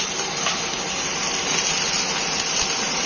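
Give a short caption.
Garlic, sliced green capsicum and carrot sizzling in hot oil in a non-stick frying pan, stirred with a wooden spatula.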